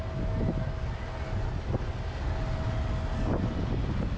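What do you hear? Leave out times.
City street sounds on a walking camera's microphone: a steady low rumble of wind buffeting the mic and passing traffic.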